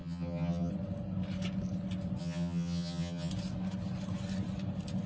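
A steady motor hum, like an idling vehicle engine, that comes in about half a second in and holds an even pitch, with faint scattered clicks over it.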